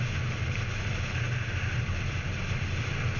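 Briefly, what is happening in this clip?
2012 Harley-Davidson Ultra Limited's 103 cubic inch V-twin, with an Andrews 57H cam and true dual exhausts, running steadily at cruising speed, mixed with wind noise on the microphone.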